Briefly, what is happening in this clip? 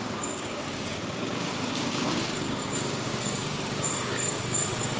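Steady low background rumble of distant vehicle traffic, with a faint high-pitched tone pulsing on and off above it.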